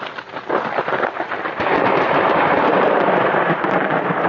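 Close thunder from a supercell thunderstorm: a crackling peal that builds over about two seconds into a loud rolling rumble and begins to fade near the end.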